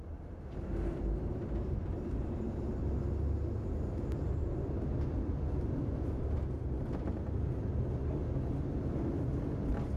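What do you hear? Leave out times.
Diesel engines of a KiHa 52 railcar, DMH17 type, running steadily under power as the train pulls away from a station and gathers speed, heard from inside the passenger cabin as a low engine drone.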